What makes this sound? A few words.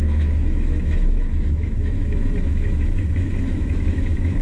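car engine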